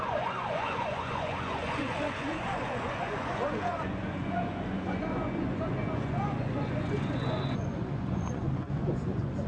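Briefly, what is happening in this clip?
Police siren sounding over street traffic noise.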